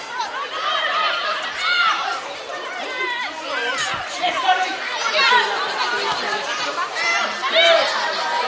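Players and touchline staff calling out to each other across the pitch during play, several voices overlapping in shouts and short calls.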